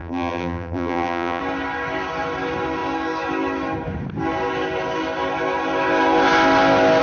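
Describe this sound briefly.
Air horn of a GE ES44AC diesel locomotive sounding a crossing warning.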